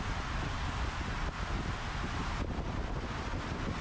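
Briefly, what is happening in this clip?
Water rushing down an enclosed water-slide tube under a rider's inner tube, a loud steady rush with wind buffeting the microphone.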